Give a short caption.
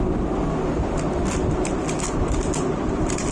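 A plastic 3×3 speed cube being turned fast.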